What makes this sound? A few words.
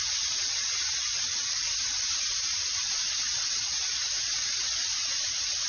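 thickness planer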